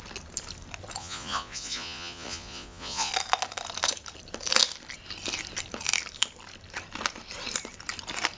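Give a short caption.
Close-miked chewing of bone-in raw gizzard shad sashimi: crisp crunches of the small bones and wet mouth sounds, with a few louder bites.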